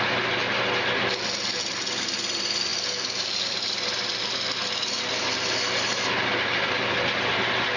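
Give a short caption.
Wood lathe running at about 700 RPM with a steady motor hum, while a roughing gouge cuts along a spinning cherry-and-maple spindle blank, truing out its flat spots.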